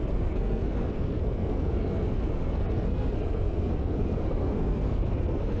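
Steady rush of wind and road noise from a Sym MaxSym 400 maxi-scooter riding at highway speed, low and even throughout.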